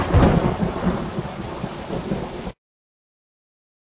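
A broad, rumbling noise that fades steadily, then cuts off abruptly to silence a little over halfway through.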